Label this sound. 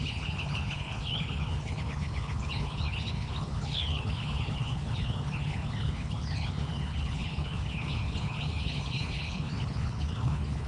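turkey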